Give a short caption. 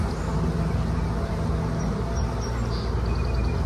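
Honeybees buzzing around an open hive, a steady low hum.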